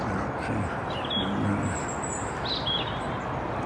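Steady outdoor background noise with a few short, high bird chirps, about a second and a half, two seconds and three seconds in.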